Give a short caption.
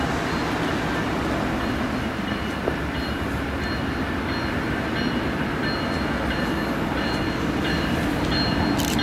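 An approaching train: a steady rumble of locomotive and rails that slowly grows louder as it nears, with faint, broken high-pitched ringing over it.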